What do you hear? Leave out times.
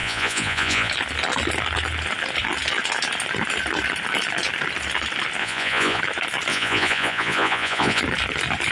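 Rain falling steadily.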